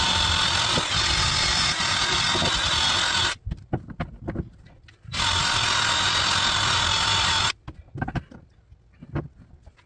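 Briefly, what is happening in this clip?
Cordless drill with a wire-wheel brush scrubbing the black casting scale off a freshly cast copper coin clamped in a vise.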